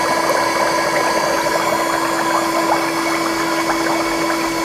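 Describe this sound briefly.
Bubbling foot spa running: a steady motor hum under continuous bubbling and crackling of soapy water and foam.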